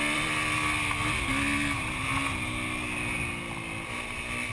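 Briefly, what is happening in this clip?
Yamaha YZ450F's single-cylinder four-stroke engine running under the rider.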